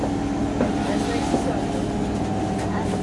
taking the midtown bus from the station, two stops, a little child is talking